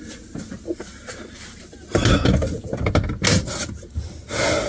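A rubber mat being laid onto a Hillman Imp's rear seat back panel: quiet for about two seconds, then knocks and rubbing as the mat is handled into place, with one sharp knock about three and a half seconds in.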